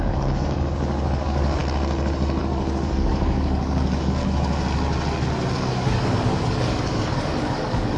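Bell AH-1S Cobra attack helicopter flying past low: a steady rotor and turbine drone with a deep, even hum.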